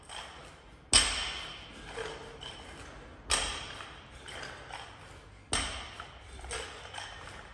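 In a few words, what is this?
barbell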